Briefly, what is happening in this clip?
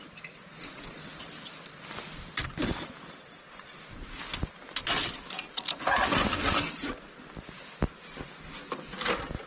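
Irregular clinks, scrapes and rustles of gear being handled, with light metallic clinking among them.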